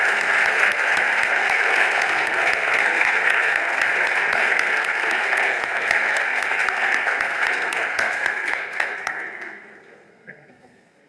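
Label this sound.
applause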